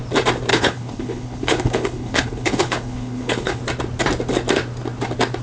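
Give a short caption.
3D-printed plastic maze puzzle being worked by hand.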